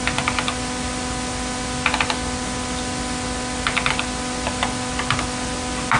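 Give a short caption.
Typing on an Apple IIe keyboard: irregular runs of key clicks with short pauses between them, over a steady electrical hum.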